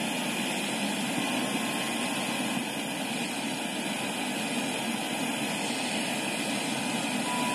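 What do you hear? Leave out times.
FM radio static, a loud hiss of untuned noise, from the MZ M423SP soundbar's speaker as its FM tuner is stepped with the buttons. The hiss cuts in and out several times, with quieter stretches in between.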